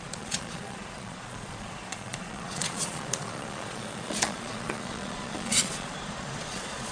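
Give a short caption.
Playing cards being handled and flicked: a few scattered sharp snaps and clicks of card against card over a steady low hum.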